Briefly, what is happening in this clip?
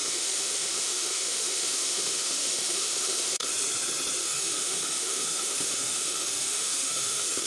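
Strips of pork fat frying in a wok: a steady sizzling hiss.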